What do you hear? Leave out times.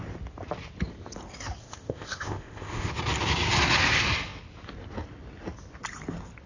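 Close-miked biting and chewing of powdery freezer frost: soft crunches and fine crackles.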